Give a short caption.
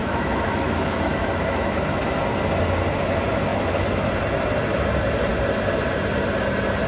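Geared metal lathe running under power while single-point threading an Acme lead screw with flood coolant.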